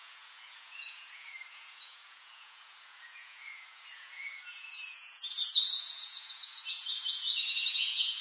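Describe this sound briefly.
Birdsong.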